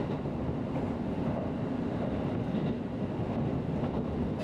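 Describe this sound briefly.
Cabin noise inside a JR Kyushu KiHa 200 diesel railcar under way: a steady rumble of the running gear and wheels on the rails, with scattered sharp clicks.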